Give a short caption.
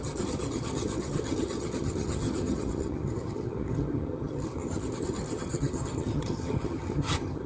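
Colour pencils rubbing and scratching across paper as swatches are shaded, over a steady hum, with a few sharp clicks and soft taps of handling.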